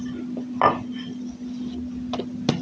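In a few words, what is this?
rolling pin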